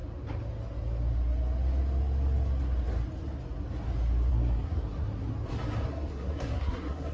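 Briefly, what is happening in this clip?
Heuliez GX 137 city bus with its Iveco Tector 7 six-cylinder diesel holding a steady note.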